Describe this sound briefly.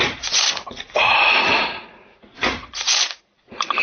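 Handling noises on a wooden desk.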